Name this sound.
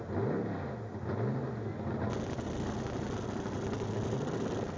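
truck engine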